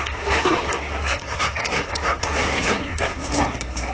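Labrador retrievers panting close by, in short irregular breaths.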